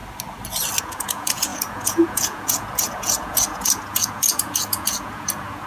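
Small metal clicks and ticks, irregular, a few a second, from the parts of an all-metal Staedtler 925 25 lead holder being worked by hand as its brass lead container is fitted back into the barrel.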